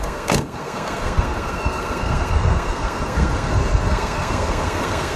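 The driver's door of a 2002 BMW 520i E39 shut once with a solid slam about half a second in, over a steady low outdoor rumble and a faint steady high whine.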